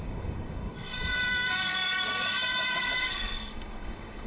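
A steady high-pitched squeal of several tones at once, starting about a second in and lasting nearly three seconds, over the rumble of street traffic.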